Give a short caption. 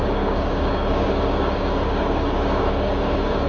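Cummins L9 diesel engine of a 2021 Gillig Low Floor transit bus running steadily, an even hum with no rise or fall in engine speed.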